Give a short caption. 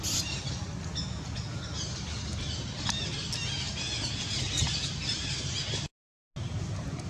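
Baby macaque crying in repeated high-pitched squeals, over a steady low rumble.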